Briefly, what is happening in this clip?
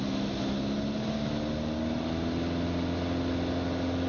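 Cessna 177 Cardinal's piston engine and propeller heard from inside the cabin, running steadily.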